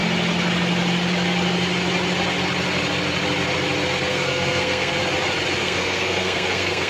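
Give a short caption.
Band sawmill running steadily while its blade saws a large albasia (sengon) log into boards.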